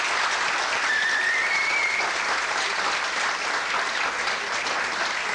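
An audience applauding steadily, with a brief high whistle rising slightly about a second in.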